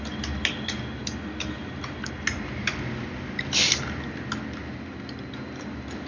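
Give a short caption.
Typing on a computer keyboard: scattered, irregular key clicks.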